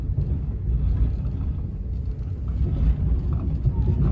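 Steady low rumble of an Amtrak Northeast Regional passenger train running along the track, heard from inside the passenger car.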